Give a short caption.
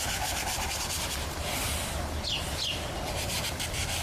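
Dry pastel being stroked and rubbed across sketchbook paper: a soft, scratchy rubbing.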